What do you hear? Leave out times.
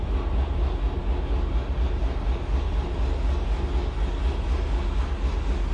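Steady, loud low rumble of a vehicle running, with no change in pitch.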